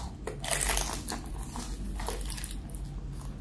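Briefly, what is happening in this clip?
Crunchy bites into and chewing of a fried tortilla-wrapped egg roll.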